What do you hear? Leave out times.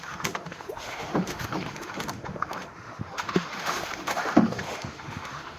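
Water sloshing and lapping against a small wooden outrigger boat, with irregular knocks and clatter from the hull and its bamboo poles as the fisherman shifts his weight and moves about in it.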